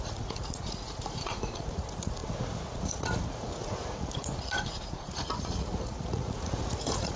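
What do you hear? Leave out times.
Wood campfire burning.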